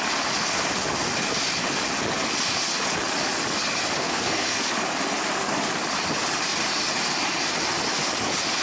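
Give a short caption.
Radio-controlled scale Black Hawk model helicopter hovering, its motor and spinning rotor blades making a steady whirring hiss with a faint steady whine underneath.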